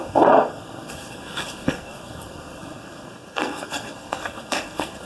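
Short knocks and clicks of kitchen items being handled on a countertop: two louder knocks in the first half second, a faint click about two seconds in, then a cluster of small clicks near the end.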